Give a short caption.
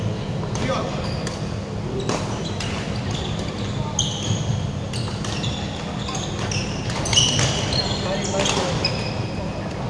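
Badminton play in a large, echoing sports hall: sharp, repeated racket hits on shuttlecocks and short shoe squeaks on the wooden court floor, with voices throughout.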